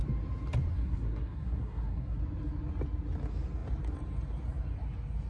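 Steady low rumble inside a car's cabin, with a single sharp click about half a second in.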